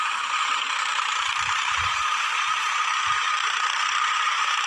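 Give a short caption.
Mahindra 275 DI tractor's three-cylinder diesel engine running steadily under load as it pulls a cultivator, with rattling from the tractor and implement. It sounds thin, with no bass.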